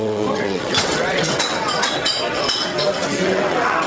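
Cutlery and crockery clinking several times, with short high ringing tones, among voices.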